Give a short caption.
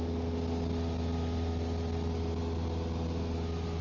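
Aircraft engine drone heard inside the cabin in flight.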